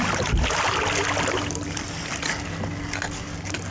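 A boat engine hums steadily while water sloshes and splashes at the hull around a large halibut held alongside on a gaff. There is one heavy thump about half a second in, followed by about a second of splashing.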